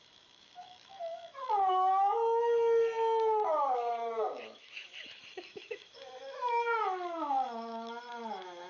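A husky howling twice. The first long howl starts about one and a half seconds in, rises, holds steady and then slides down. The second, wavering howl falls away near the end. The dog is howling in answer to a baby's voice heard on a computer.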